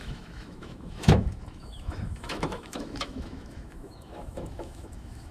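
Knocks and clatter against an aluminum jon boat's hull and floor as gear and fish are handled, the loudest knock about a second in, followed by a few lighter taps over a low rumble.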